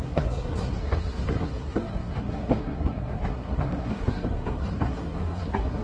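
Narrow-gauge White Pass and Yukon Route railway car rolling along the track: a steady low rumble with irregular clicks and knocks of the wheels over the rails.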